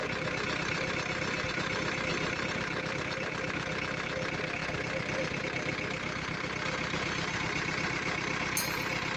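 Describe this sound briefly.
Diesel engine of a Cat 422E backhoe loader running steadily, with the alternator now charging.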